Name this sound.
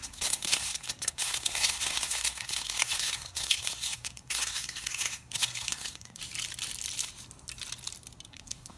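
aluminium foil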